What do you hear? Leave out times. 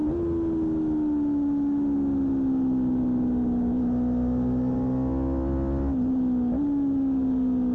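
Aprilia Tuono V4 1100 Factory's V4 engine heard from a fairing-mounted mic, slightly distorted. The engine note falls slowly as the bike slows.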